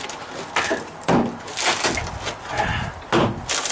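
Hammer blows on a pry bar driven into dry-rotted OSB plywood, the rotten wood cracking and splintering as it breaks away. Several sharp strikes about half a second to a second apart.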